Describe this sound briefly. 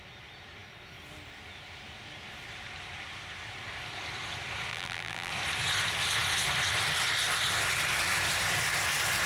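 Steam locomotive 354.195, built by ČKD in 1925, hauling a passenger train.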